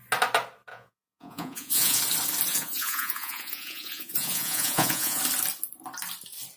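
Kitchen tap running into a glass coffee carafe, filling it with water for about five seconds before it stops. A short loud bump about half a second in comes before it.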